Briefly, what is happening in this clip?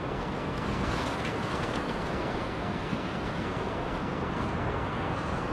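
Steady rush of wind buffeting the microphone, with surf washing up the beach underneath.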